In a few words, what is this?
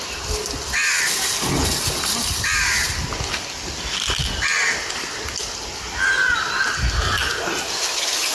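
animal call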